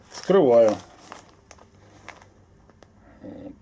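A plastic packet crinkling as it is handled, with small rustles and a short burst of crinkling near the end; a brief spoken sound comes about half a second in.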